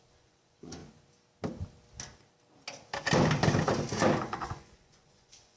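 Handling knocks and clatter of an electric drill fitted with a 13 mm socket against the metal and plastic base of a washing machine's drive mechanism: a few short knocks, then a louder stretch of clatter about three seconds in.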